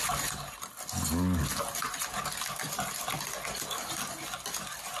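Wire whisk beating a thick egg and sour cream mixture in a bowl: a steady run of quick, irregular clicks and soft wet scrapes as the wires hit and drag along the bowl.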